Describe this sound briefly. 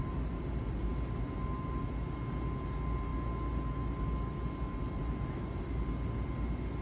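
Airbus A321neo cabin noise during climb-out, heard from a window seat over the wing: a steady low roar of engines and airflow with a thin, steady high whine.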